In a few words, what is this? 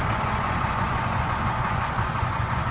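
diesel truck engine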